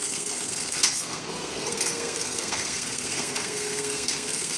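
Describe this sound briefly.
CNC rebar straightening and stirrup bending machine running, a steady mechanical noise as the wire is fed through.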